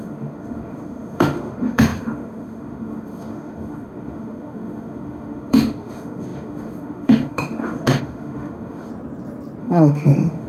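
Metal spoon clinking against a glass mixing bowl while stirring a salad: a few sharp taps, two about a second and a half and two seconds in, the loudest near six seconds, and three more between seven and eight seconds, with soft scraping in between.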